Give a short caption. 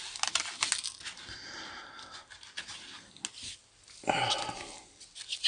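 Foil trading-card pack wrapper crinkling as gloved hands handle it, in a few short bursts with light clicks between.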